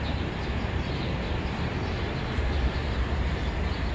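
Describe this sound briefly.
Steady outdoor background noise of wind and distant traffic, with scattered faint high chirps, as heard from a high-rise balcony.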